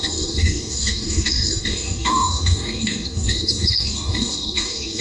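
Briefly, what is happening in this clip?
Night chorus of crickets trilling steadily.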